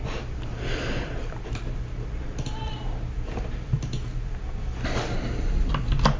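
Typing on a computer keyboard: a few scattered keystrokes, then a quicker run of key clicks in the last couple of seconds.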